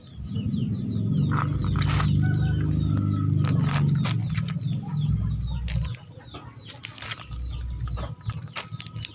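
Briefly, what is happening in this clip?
Chickens clucking and chirping in short calls throughout.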